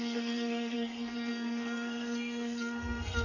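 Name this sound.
hum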